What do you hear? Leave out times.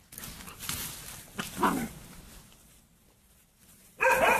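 Puppies yapping as they play.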